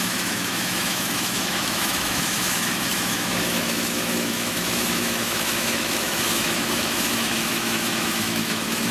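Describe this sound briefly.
John Deere tractor engine running steadily under load as it drives a trailed Mengele forage harvester picking up grass and blowing it into a silage trailer.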